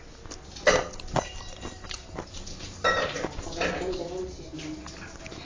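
Eating by hand from a steel plate: fingers working rice against the metal, with mouth and chewing noises and a sharp knock about half a second in. A voice talks through part of it.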